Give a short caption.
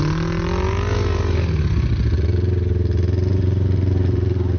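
Kawasaki KRX side-by-side's 999 cc parallel-twin engine running at low speed while crawling over rocks.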